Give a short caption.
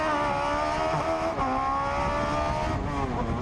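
Suzuki Hayabusa motorcycle inline-four in an Autobianchi A112 race car, heard on board, revving hard through the gears during a slalom run. The revs climb and fall repeatedly as it shifts and lifts for the gates.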